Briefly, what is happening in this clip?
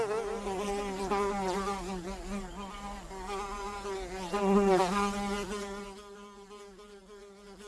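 Flying insect buzzing.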